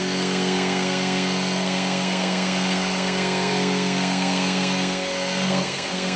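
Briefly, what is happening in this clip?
Milling spindle of a Voortman V310 plate-processing machine cutting a contour in steel plate: a steady machine hum with a level drone under it. It is louder.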